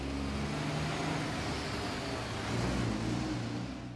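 Heavy snow-laden dump truck's diesel engine running steadily as it drives past, with tyre noise on the slushy road, blending into passing car traffic.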